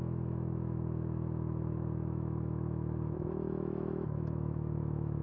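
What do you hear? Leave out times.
Yamaha Y15ZR's 150 cc single-cylinder four-stroke engine running under way.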